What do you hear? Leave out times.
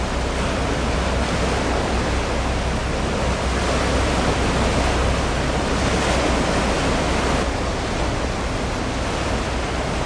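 Steady rush of wind and water along the shore, an even noise with a low rumble underneath that shifts slightly in level a few times.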